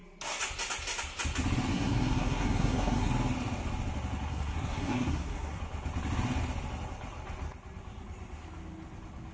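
Royal Enfield Himalayan's single-cylinder engine being started: the starter cranks about half a second in and the engine catches a second later. It runs loudly, swells a couple of times, then settles to a lower, steady idle near the end.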